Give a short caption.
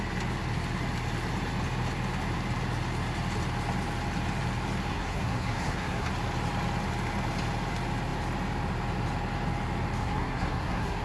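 Kubota SL600H tractor's diesel engine running steadily under way.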